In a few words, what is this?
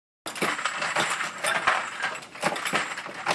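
reloading press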